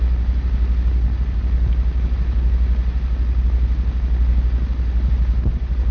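Steady low hum with a faint hiss: the background noise of an old film soundtrack, with no other sound standing out.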